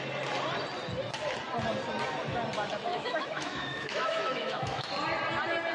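Badminton play in a large sports hall: sharp clicks of rackets hitting a shuttlecock and thuds of players' feet on the court, over a steady hubbub of voices.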